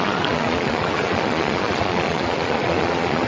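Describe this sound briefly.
Stream water rushing over rocks, a steady noise.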